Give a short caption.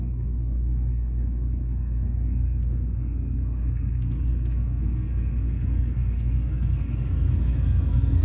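Amtrak passenger train passing on the rails.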